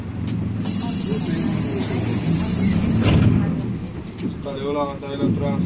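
A moving vehicle's engine and road rumble heard from inside. A high hiss starts about half a second in and cuts off about halfway through with a loud thump, and voices talk near the end.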